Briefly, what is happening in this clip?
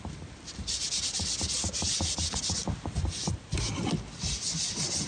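Cloth rubbing oil into thin card shadow puppets lying on a plastic bag, oiling them so the light shows through.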